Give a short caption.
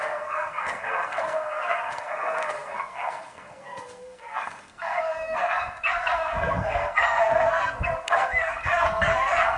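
A pack of beagles baying as they run a cottontail rabbit on its scent trail, many voices overlapping without a break.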